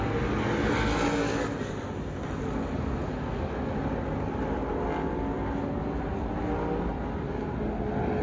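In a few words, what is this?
race car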